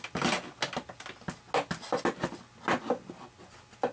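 Irregular light clicks and taps of fingers handling the servo and plastic parts in the servo bay of a foam RC airplane fuselage, about a dozen short knocks, the sharpest near the middle.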